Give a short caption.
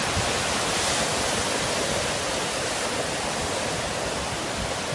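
Ocean surf breaking on a sandy beach: a steady wash of waves that swells and eases.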